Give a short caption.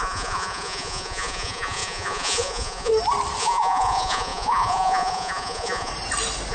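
Birds calling outdoors: a series of short swooping calls.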